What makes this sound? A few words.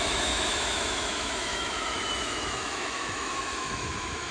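jet engine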